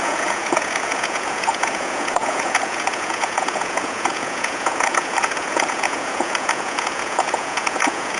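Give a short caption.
Underwater crackling hiss dense with scattered sharp clicks, picked up by a camera under water. It starts and cuts off abruptly.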